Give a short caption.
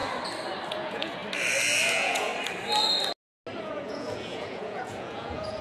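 Basketball being dribbled on a hardwood gym floor, the bounces echoing in a large gym over steady crowd chatter.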